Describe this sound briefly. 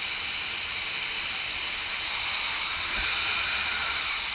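Steady rush of wind over the camera's microphone during a parachute descent under an open canopy, with low buffeting rumble that swells a few times.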